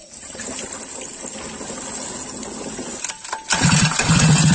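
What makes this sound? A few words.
motor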